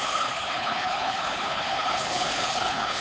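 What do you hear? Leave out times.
Kawasaki 7000-series Washington Metro subway train pulling out of an underground station. Its rising whine climbs steadily in pitch as it picks up speed, over rail noise that grows louder.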